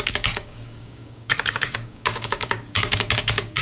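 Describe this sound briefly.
Dierya DK63 60% mechanical keyboard with clicky blue switches and thick aftermarket keycaps, typed on fast in runs of clicks broken by a few short pauses.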